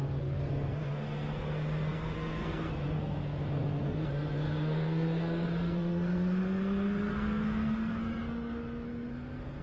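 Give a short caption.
Suzuki Bandit 1200 inline-four engine running under way, heard from on the bike over wind and road noise.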